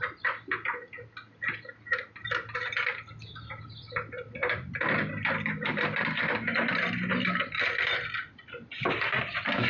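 A ring of keys jangling and clicking against metal as a key is worked into the lock of a metal cluster mailbox compartment. Near the end the small metal door swings open and paper mail rustles.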